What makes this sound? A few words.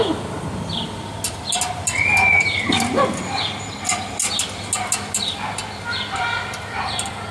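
camping stove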